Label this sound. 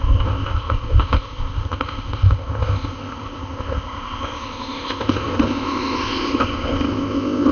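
dirt bike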